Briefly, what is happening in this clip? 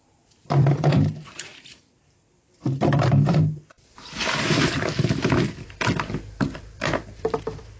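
Cut apple pieces being scooped from a plastic basin and dropped by hand into a large glass jar: irregular thunks of fruit on glass and on other pieces.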